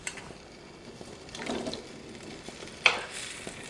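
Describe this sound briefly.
Potatoes going into a nonstick skillet of broth and a large spoon stirring them, knocking against the pan: scattered soft clunks and splashes.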